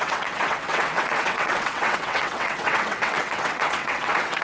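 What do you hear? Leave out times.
Audience applauding.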